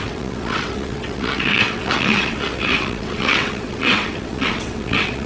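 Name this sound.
chewing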